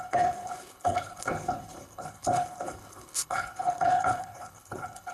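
A black spatula stirs and scrapes cubes of butter around a white nonstick frying pan as they melt, in a quick run of short scrapes and taps, about three a second. Each stroke carries a brief ringing note, and the loudest stroke comes about four seconds in.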